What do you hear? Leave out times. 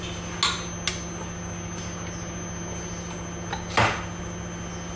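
Four sharp clinks of a metal knife against a bowl and the cake plate while whipped cream is scooped onto a cake layer and spread.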